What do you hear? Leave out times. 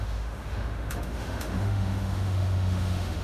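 Motor vehicle engine running, with road traffic noise.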